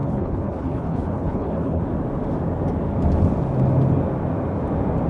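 Steady road and wind noise inside the cabin of a 2023 Nissan X-Trail cruising at highway speed, close to 110 km/h.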